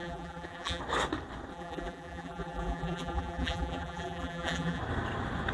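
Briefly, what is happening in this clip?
Close-up eating sounds: scattered sharp mouth clicks and lip smacks as rice and fried tilapia are chewed.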